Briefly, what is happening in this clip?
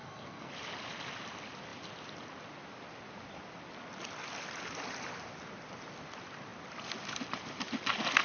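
Steady wash of small waves and wind at the water's edge.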